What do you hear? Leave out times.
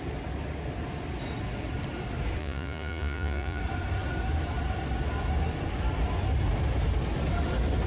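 TTC T1 subway train at a station.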